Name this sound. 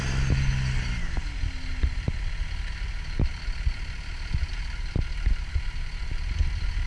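snowcat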